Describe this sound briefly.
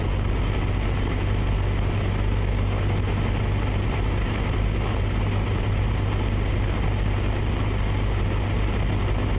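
Cessna 152's four-cylinder Lycoming engine and propeller droning steadily, heard from inside the cockpit during the landing approach.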